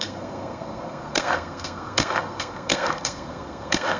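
Paintball gun firing a run of single shots about a second apart, each a sharp pop followed by a fainter click.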